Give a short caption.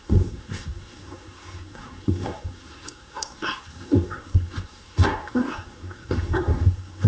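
Damp laundry rustling and hands and phone knocking about as a hand reaches into the open drum of a front-loading washing machine: irregular scuffs and knocks.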